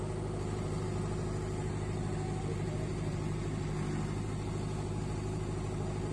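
Tractor diesel engines, a Sonalika and a John Deere 5050 D, running steadily under load as they pull against each other in a tug-of-war.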